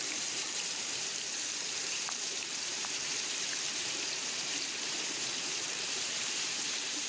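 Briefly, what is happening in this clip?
A stream rushing steadily.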